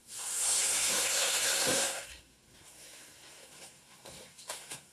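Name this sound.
water tap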